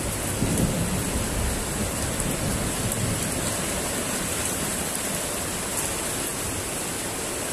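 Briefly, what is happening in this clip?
Heavy rain falling steadily in a thunderstorm.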